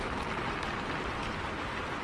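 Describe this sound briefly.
Milk sizzling in a hot nonstick pan.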